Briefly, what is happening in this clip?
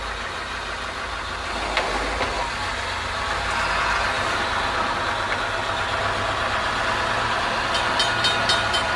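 Approaching Norfolk Southern snow-plow train: a steady low rumble that slowly grows louder.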